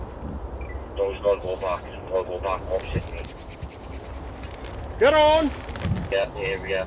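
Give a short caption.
A gundog whistle blown in three steady, high-pitched blasts, the handler's whistle commands to a Labrador retriever hunting out in the field.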